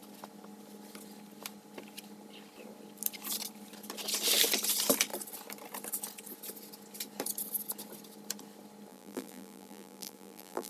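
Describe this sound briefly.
Pen scratching as it traces around cardstock pattern pieces on leather, with small clicks and rustles as the card templates and the leather are shifted on the cutting mat.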